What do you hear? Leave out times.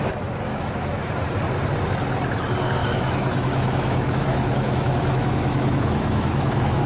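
Engines of classic cars and a lifted pickup truck rolling slowly past one after another, a steady low exhaust rumble.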